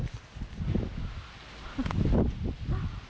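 Wind buffeting the microphone in irregular gusts, a loud low rumble with rustling over it.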